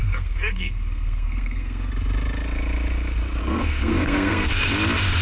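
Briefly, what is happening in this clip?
Dirt bike engine running on a gravel trail, heard from the bike over low wind buffeting on the microphone.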